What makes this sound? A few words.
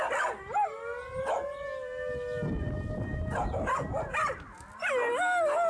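dog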